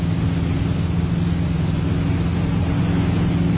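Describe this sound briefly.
Wake boat's engine running at a steady surf speed, an even low hum, over the constant rushing wash of the churning wake.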